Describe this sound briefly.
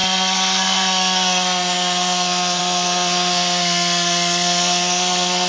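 Stihl MS 170 two-stroke chainsaw running at full throttle as it cuts through a log.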